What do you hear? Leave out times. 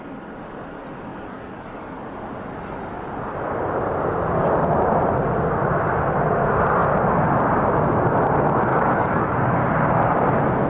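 Jet engines of a Japan Airlines Boeing 787-9 rolling out after landing.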